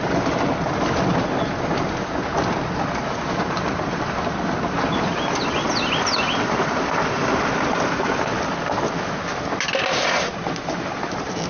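A vehicle rolling slowly along a dirt road, heard from inside the cab as a steady noise of engine and tyres. A few faint bird chirps come about five and a half seconds in, and a short loud clatter about nine and a half seconds in.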